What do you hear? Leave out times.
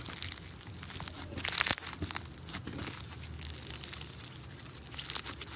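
Floam, slime packed with tiny foam beads, squeezed and kneaded by hand, giving irregular crunchy crackles and pops. A few sharper cracks stand out.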